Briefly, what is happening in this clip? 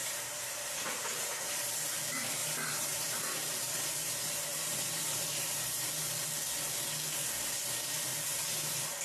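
Curry simmering in a covered pan under a glass lid: a steady bubbling hiss with a few soft pops, over a faint steady hum.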